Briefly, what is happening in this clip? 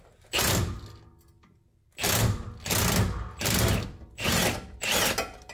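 Wrench clicks and light metal rattles at a rusty rear brake caliper.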